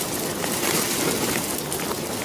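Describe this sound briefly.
Feral pigeons cooing softly and pecking seeds off a hand and the pavement.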